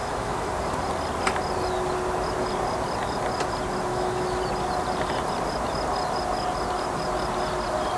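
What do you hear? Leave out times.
Open-air ambience, a steady windy hiss, under a faint continuous hum and a faint rapid high-pitched ticking.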